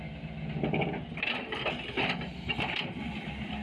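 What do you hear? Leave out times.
SANY 220 excavator's diesel engine running under load while its steel bucket digs and scrapes through broken rock, with repeated knocks and clatter of stones against the bucket.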